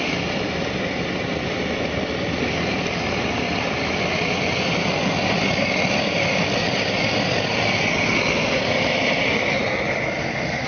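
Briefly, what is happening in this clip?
Propane burner under a crawfish boil pot running with a steady rushing noise.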